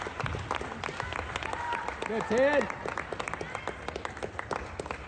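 A crowd applauding, with scattered voices calling out. The clapping thins out and fades over the last couple of seconds.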